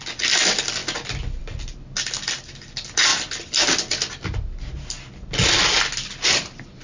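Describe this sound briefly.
Foil trading-card pack wrappers being torn open and crinkled, with cards handled and slid across a table: a run of uneven rustles and crackles.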